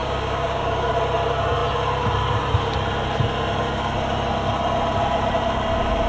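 Linde H30T forklift's LPG engine idling steadily.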